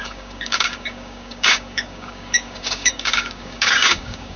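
Short sharp clicks, about seven or eight of them, some in quick pairs, over a faint steady hum.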